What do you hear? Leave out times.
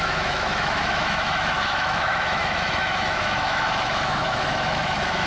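Eurocopter AS365 Dauphin helicopter hovering just above the ground: loud, steady rotor and turbine noise with the humming whine of its fenestron ducted tail rotor.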